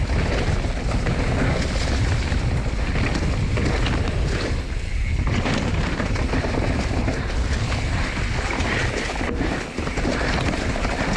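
Wind rushing over the microphone of a bike-mounted camera, with a mountain bike's tyres rumbling and the bike rattling as it rides down a dirt forest trail. The noise is steady, with a brief drop about nine and a half seconds in.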